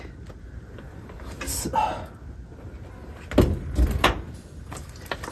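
Clunks of parts being handled in an old pickup truck's cab during dashboard removal: a short scrape about one and a half seconds in, then two heavy thuds close together about three and a half seconds in.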